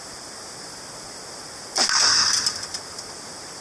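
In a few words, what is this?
arrow impact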